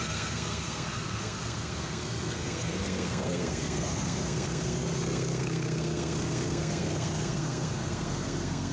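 Steady motor-vehicle engine hum that swells through the middle and fades near the end, like a vehicle passing, over a constant loud hiss. A brief wavering call is heard about three and a half seconds in.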